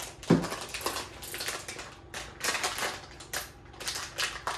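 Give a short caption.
Plastic packaging bag crinkling and rustling in bursts as a part is unwrapped by hand.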